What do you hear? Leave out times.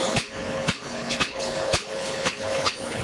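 Hand hammer forging a red-hot leaf-spring steel knife blade on an anvil.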